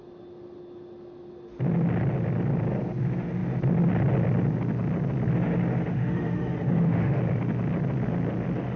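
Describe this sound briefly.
Panavia Tornado's 27 mm Mauser cannon firing.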